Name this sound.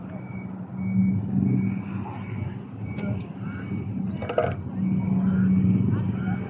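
vehicle engine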